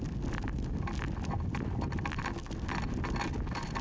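Wind buffeting a camera's microphone, with rapid, irregular knocks and crackles from the camera shifting against the flagstick it leans on.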